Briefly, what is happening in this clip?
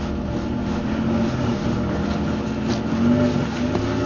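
A pickup truck's engine running steadily.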